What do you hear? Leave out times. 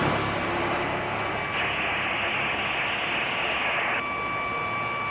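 Street traffic.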